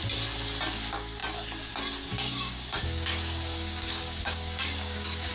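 Stir-frying in a metal wok: a metal spatula scrapes and taps against the pan in irregular strokes, about two a second, over the steady sizzle of shallots, garlic, chili and tomato frying in hot oil.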